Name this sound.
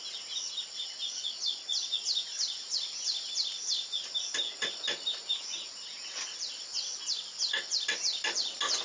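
hammer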